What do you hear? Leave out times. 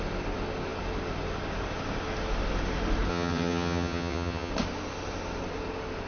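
Steady background hum and noise at a repair bench, broken by a few sharp clicks and knocks of tools being handled.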